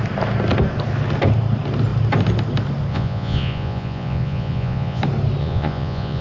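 A few faint knocks and clicks of a caught bass and tackle being handled in a plastic kayak, over a steady low hum.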